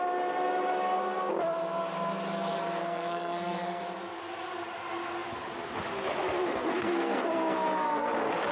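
Dallara SP1 LMP900 prototype's Judd GV4 4.0-litre V10 at high revs, accelerating away with a quick upshift about a second in and then fading. Near the end the car passes close by, louder, with the engine note falling as it goes past.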